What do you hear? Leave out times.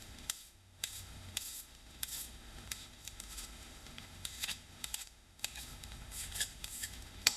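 A metal knife scraping thick hot-process soap off a metal spoon and knocking against the rim of a ceramic crock pot, giving many sharp clicks and clinks with scraping between them.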